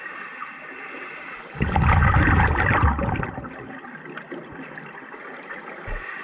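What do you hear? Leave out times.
Scuba diver breathing through a regulator underwater.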